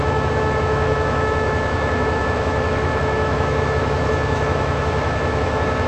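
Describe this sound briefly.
State Railway of Thailand GE diesel-electric locomotive idling at a standstill: a steady engine hum with several constant high whining tones held over it.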